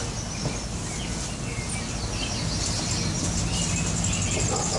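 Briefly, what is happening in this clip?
Outdoor yard ambience.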